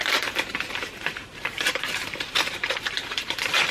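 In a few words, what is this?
wrapping paper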